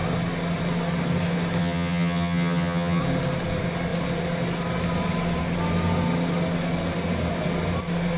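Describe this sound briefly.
Baking soda cakes being crushed and crumbled by hand, soft gritty crunching and powder sifting through the fingers, over a steady low background hum.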